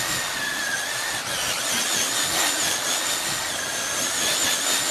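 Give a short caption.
Electric buffer polishing car paint with a compounding pad and polish.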